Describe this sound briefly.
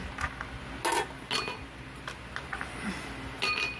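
Tableware clinking at a meal: cutlery and glasses knocking against plates and glass in scattered short clinks, some with a brief ring.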